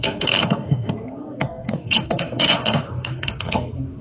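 Irregular short clicks and scrapes of a steel hand tool working the bezel of a stone-set silver ring.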